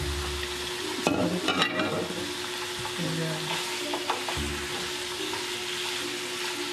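Raw chicken pieces sizzling as they fry in oil with garlic and onion. A spatula stirs them, scraping and knocking against the frying pan, with a burst of clatter about a second in.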